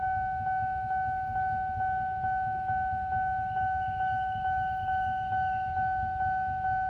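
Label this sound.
level crossing alarm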